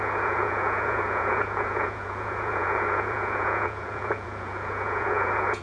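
Icom IC-7200 transceiver's receiver hiss from its speaker on 20-metre SSB, a steady static squeezed into the narrow voice band of the SSB filter. It cuts in abruptly as the transmitter is unkeyed after a QRZ call and cuts off abruptly just before the end as it is keyed again.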